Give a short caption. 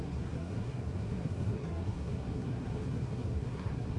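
Cabin sound of a 2011 NABI 416.15 transit bus, its Cummins ISL9 inline-six diesel running steadily with drivetrain and road noise.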